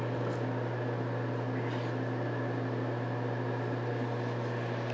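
Steady mechanical hum: a low drone with several higher steady tones over it, like a fan or blower running. A few faint rustles of straw underfoot.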